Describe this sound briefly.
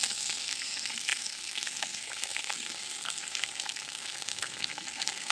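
Fish fillets frying in hot oil in a pan over a campfire: a steady sizzling hiss full of small pops and crackles.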